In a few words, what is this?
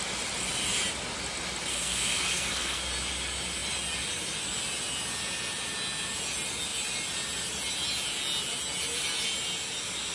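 power tool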